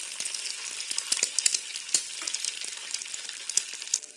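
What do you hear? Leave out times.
An egg sizzling in hot oil in a nonstick frying pan, starting the moment it is cracked in, with scattered sharp pops.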